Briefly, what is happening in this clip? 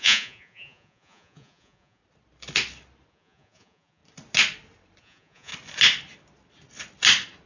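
Kitchen knife slicing through a red onion on a wooden cutting board.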